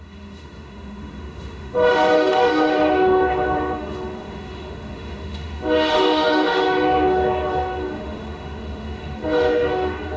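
Train horn sounding three blasts, two long ones and a shorter third near the end, over a steady low rumble from the train.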